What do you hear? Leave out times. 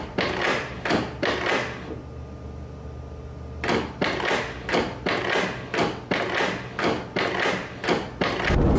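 Canon inkjet printer running.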